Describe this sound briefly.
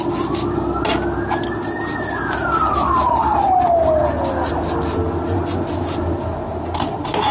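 Parts-washer pump running and solvent splashing over automatic-transmission shift solenoids in a steel tray.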